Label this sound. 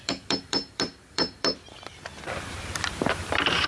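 impact drill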